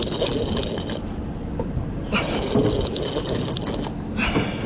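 Conventional saltwater fishing reel being cranked by hand, its gears and pawl rattling with a high whir, while a fish is reeled up to the boat. It comes in three spells of cranking with short pauses between them, over a low rush of wind on the microphone.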